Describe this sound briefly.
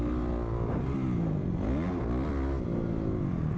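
Motocross bike engine revving hard and repeatedly, its pitch rising and falling over and over as the rider races around the dirt track.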